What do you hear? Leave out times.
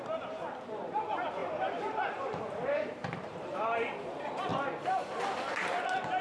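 Footballers' shouts and calls ringing around an empty stadium during open play.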